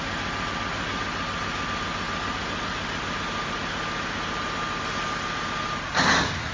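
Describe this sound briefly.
An engine running steadily with a faint, steady high whine over it.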